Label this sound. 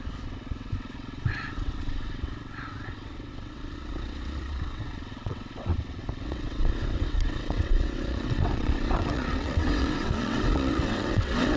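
dirt bike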